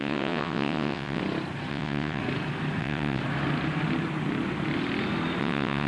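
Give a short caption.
Small quad (ATV) engines running and revving on sand.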